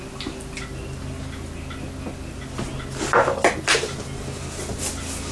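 Small hard objects handled in a cardboard box, with three quick clicks or clinks close together about three and a half seconds in, over a faint steady room hum.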